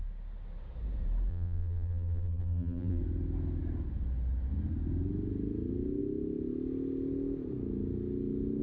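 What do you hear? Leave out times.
Ford Mustang convertible's engine pulling up a steep road.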